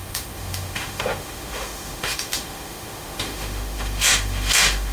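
Small clicks and taps of plastic being handled. About four seconds in come two louder, brief crackles as a thin Lexan polycarbonate sheet is lifted and flexed over the plastic lid frame.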